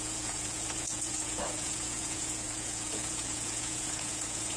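Diced peppers and onion sizzling steadily in a frying pan, with a few light clicks a little over a second in.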